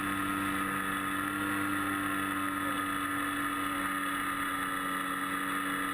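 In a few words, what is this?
aircraft motor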